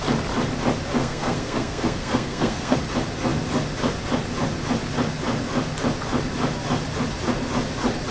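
A large pot of water boiling hard with Korean blood sausages (sundae) in it, hissing and steaming. Under it runs a steady low hum with a fast, regular pulsing.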